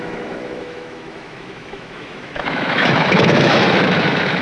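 Motorcycle engine note fading as the bike rides away. About two and a half seconds in, a loud, rough motorcycle engine rumble cuts in abruptly and runs on.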